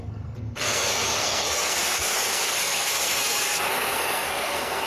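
Heavy-duty electric chainsaw switched on a little under a second in, its motor whirring up to speed and then running loud and steady in a test run.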